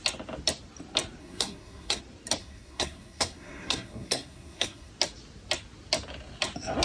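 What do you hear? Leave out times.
Hubert Herr one-day mechanical cuckoo clock ticking steadily.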